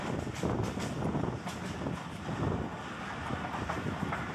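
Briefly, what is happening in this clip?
Passenger train coach running along the track, heard from an open window: a steady rumble of wheels on the rails with scattered irregular clicks.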